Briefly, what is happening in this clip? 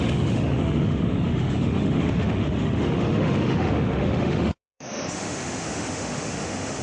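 Rough storm surf rushing and breaking, with strong wind buffeting the microphone, from heavy seas whipped up ahead of Cyclone Mocha.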